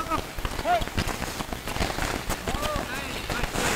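Street hockey play on a hard court: a patter of sneaker footsteps and clacks of plastic sticks and ball, heard faintly, with a few short distant shouts from players.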